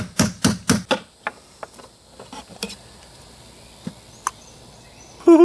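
Hammer striking a screwdriver in quick blows, about four a second, to drive it under a fitting on a fiberglass boat's transom and pry the fitting loose. Fainter, scattered taps follow, and a short, loud pitched sound comes near the end.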